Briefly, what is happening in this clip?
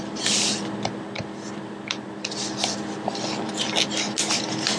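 A sheet of origami paper rustling and crinkling as it is folded and creased by hand, in short, irregular crackles.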